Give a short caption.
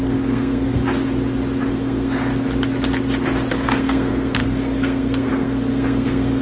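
Plastic binder sleeve pages crinkling and clicking as a hand touches and turns them, a few scattered light clicks, over a steady low hum.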